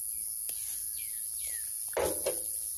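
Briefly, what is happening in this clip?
Rock pieces knocking together.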